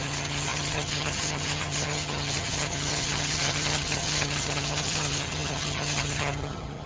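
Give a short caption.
An airless arc gouging rod (Rockmount Electra AAA, on DCEN) burning into steel, a steady crackling, sputtering arc, over the low drone of an engine-driven welder.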